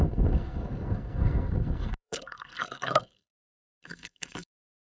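Wind buffeting the microphone as a dense low rumble, cut off abruptly about two seconds in. After it come a few short, separate bursts of trickling water, with dead silence between them.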